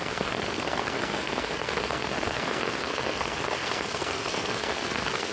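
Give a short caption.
Heavy rain falling steadily on roofs and wet ground, a dense even patter of drops.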